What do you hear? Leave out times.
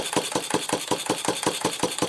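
Antique Stover/Duro AC 1/2 HP single-cylinder air-cooled engine running steadily, firing in an even, regular beat.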